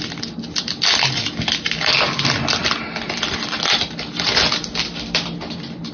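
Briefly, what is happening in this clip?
Foil wrapper of a Pokémon TCG booster pack crinkling and tearing as it is opened, in an irregular run of crackles with a few louder rustles.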